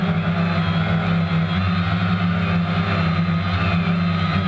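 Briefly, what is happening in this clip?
Multirotor drone's electric motors and propellers humming steadily as it hovers low, heard from the camera mounted on it. A deep drone is overlaid with a higher, slightly wavering whine.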